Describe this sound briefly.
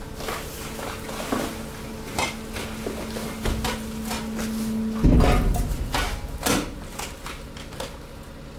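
Mixed waste shifting and dropping in a hydraulic press hopper, with scattered knocks and clatter of hard items such as bottles and cans.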